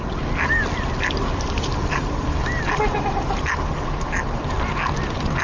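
A flock of mute swans with a few mallards calling on the water: about a dozen short, scattered calls, some rising and falling in pitch, over steady background noise.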